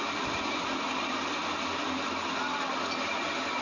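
Kitchen tap running steadily, its water splashing into the sink.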